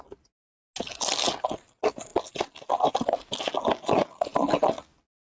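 Foil wrapper of a 2023 Bowman Platinum baseball card pack crinkling and tearing as it is ripped open by hand: a dense crackle that starts about a second in and lasts about four seconds.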